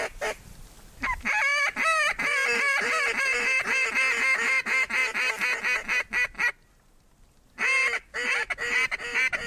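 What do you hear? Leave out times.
A mallard-style duck call blown in long runs of rapid, loud quacks, about six sequences with short pauses between them. The calling is aimed at a flock of ducks passing overhead, to draw it in.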